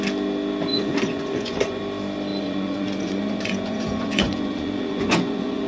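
Industrial sewing machine's motor humming steadily, with a few scattered clicks as the fabric is worked at the needle.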